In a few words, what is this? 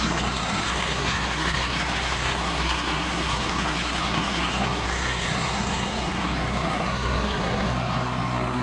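drill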